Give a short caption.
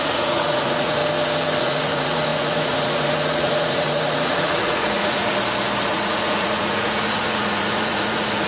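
John Deere 4039 four-cylinder diesel engine in a portable air compressor running steadily, its tone shifting a few times.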